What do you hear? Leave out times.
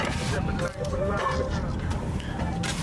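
Low, steady engine and road rumble inside a moving car's cabin.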